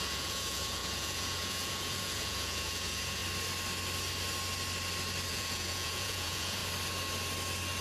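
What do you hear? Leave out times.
Twin-turbine Agusta A109 helicopter running on the ground with its rotor turning: a steady turbine whine over a low rotor hum.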